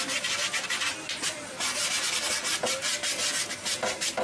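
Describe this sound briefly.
Stiff brush scrubbing oil paint into a canvas in short, rapid back-and-forth strokes.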